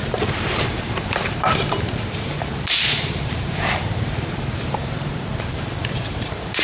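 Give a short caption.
Dry wooden sticks knocking and clattering as firewood is set down and laid out by hand.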